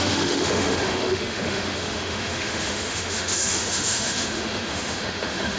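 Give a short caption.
Loaded coal hopper cars of a freight train rolling past, steel wheels clacking over the rail joints with a few brief squeals.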